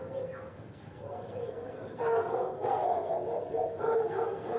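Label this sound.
dog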